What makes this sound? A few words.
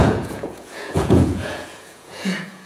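body thuds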